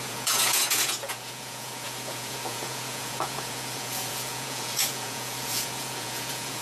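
Crushed ice being handled on a wooden cutting board and scooped by hand into a small ceramic bowl: a short burst of crunching about half a second in, then a few light, scattered clicks of ice.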